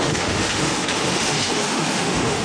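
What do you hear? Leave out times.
Wind rushing over the camera microphone during a fast snowboard run, with the board's edge scraping over packed snow.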